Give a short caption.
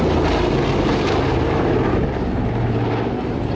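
Lockheed C-121C Super Constellation's four Wright R-3350 radial piston engines and propellers running steadily as the airliner passes low and banks away.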